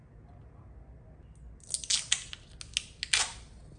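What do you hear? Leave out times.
Adhesive tape being peeled and crinkled by hand.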